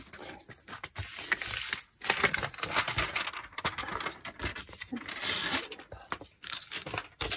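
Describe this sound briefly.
Hands rubbing and smoothing a paper envelope pressed onto a Gelli gel printing plate, burnishing it to lift the paint print. The papery rubbing and rustling comes in irregular strokes.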